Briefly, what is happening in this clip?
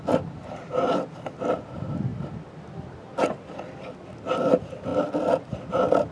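A carbon-steel Kephart-pattern knife blade shaving curls down a birch stick.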